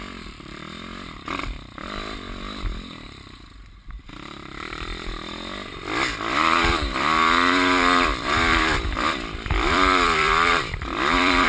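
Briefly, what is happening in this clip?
Pitpro pit bike's 150 cc T-Rex engine ridden hard on a dirt track, heard from the rider's helmet: engine pitch rising and falling with throttle and gear changes.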